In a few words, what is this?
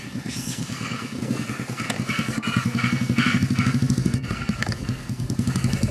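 engine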